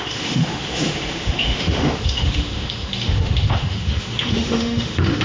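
Water running and splashing, with irregular knocks and clatter of things being handled.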